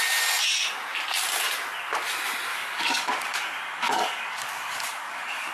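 Workshop handling noise: a scraping rustle, then several separate short wooden knocks and clatters, the sharpest about three and a half seconds in, as a small wooden block and a cordless drill are picked up and set down. No drill motor runs.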